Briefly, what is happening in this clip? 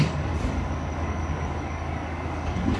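New York City subway train running through a station, heard from inside the car.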